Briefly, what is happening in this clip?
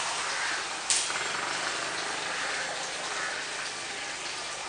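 Steady rushing of wind outdoors.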